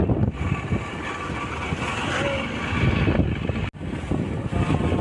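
Motorcycle riding along a road: a steady engine rumble mixed with wind noise on the microphone, with the sound dropping out for an instant about four seconds in.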